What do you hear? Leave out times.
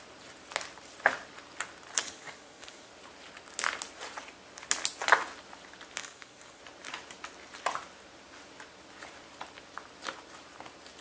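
Hands kneading, stretching and pressing a glossy red slime on a tabletop.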